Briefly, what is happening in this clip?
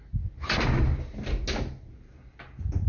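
Household doors being handled.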